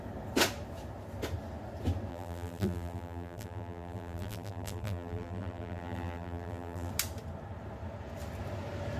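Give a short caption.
Small clip-on electric fan running with a steady low hum, with scattered plastic clicks and knocks as its head and clip are handled and adjusted.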